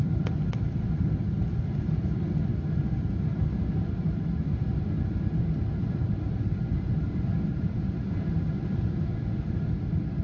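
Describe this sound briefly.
Airliner cabin noise during the landing roll-out: a steady low rumble from the engines and wheels on the runway, slowly getting quieter as the plane slows.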